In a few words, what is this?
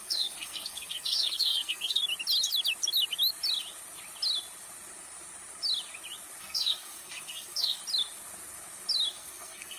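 white-eye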